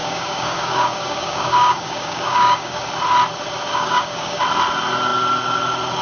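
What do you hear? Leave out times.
Milling machine spindle running a half-inch end mill around a hole in hot-rolled steel, with a ringing chatter tone that comes and goes, the cutter vibrating in the cut.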